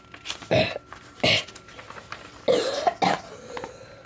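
A person coughing, four short coughs spread over a few seconds.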